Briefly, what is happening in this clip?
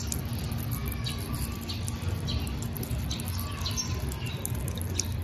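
Solar-powered floating fountain pump spraying a small jet of water that falls back into a bird bath: a steady patter of drops and small splashes on the water surface.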